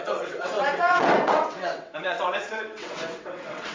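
A single sharp bang about a second in, the loudest sound, over people talking.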